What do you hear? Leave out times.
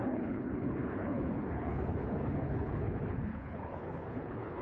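Military fighter jet engines passing low overhead.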